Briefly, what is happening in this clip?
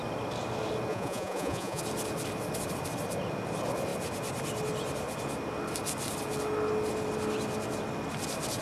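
A brush rubbing and scrubbing over the flat roof surface in runs of quick strokes, over a steady background hum with a thin high tone.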